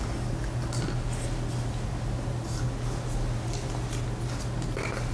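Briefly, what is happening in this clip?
Hair stacker being tapped on a desk to even up the tips of a bunch of elk hair: one knock.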